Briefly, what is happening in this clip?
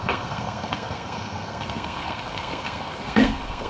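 A hand tool chopping into a log.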